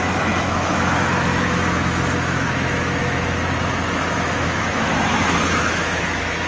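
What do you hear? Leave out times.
Heavily loaded truck's diesel engine running steadily as it drives past.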